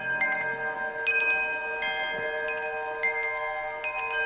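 Wind chimes ringing: several tuned tones are struck at uneven moments, and each rings on and overlaps the others.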